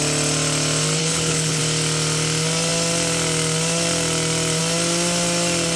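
Maruyama BIG M AC300RS 30cc brush cutter engine revved and held steady at high speed under the throttle, with a small rise in pitch about two and a half seconds in.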